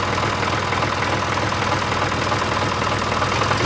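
Steady idling tractor-engine sound belonging to a toy remote-control tractor, a low even chug with a thin hum above it, unchanging throughout.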